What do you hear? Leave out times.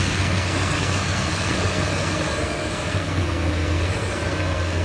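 Doosan DX225LCA crawler excavator's diesel engine running steadily as the machine works.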